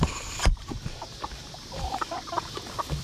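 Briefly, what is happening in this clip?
Backyard chickens clucking intermittently as they feed.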